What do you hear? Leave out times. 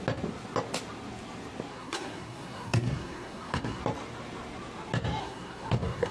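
Heavy chopper knife striking goat meat on a thick wooden chopping block.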